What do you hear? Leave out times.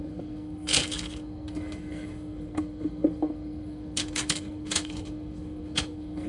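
String beans being laid along the sides of a baking pan: scattered light clicks and taps.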